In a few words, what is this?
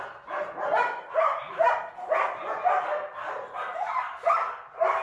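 dog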